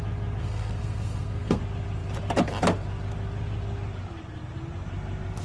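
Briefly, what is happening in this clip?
Keys jangling and clicking.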